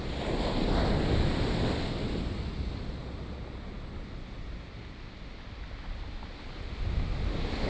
Sound of the waves, traffic sound, Close to the wave
Binaural recordings, Sony PCM D100+ Soundman OKM II